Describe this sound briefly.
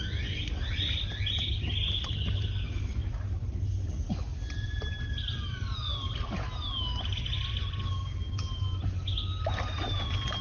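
Birds whistling.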